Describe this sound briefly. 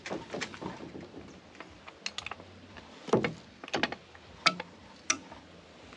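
Irregular knocks, clicks and scrapes of oars and metal riggers being handled and fitted into the oarlocks of a sculling boat, about fifteen sharp knocks spread unevenly with scraping in between.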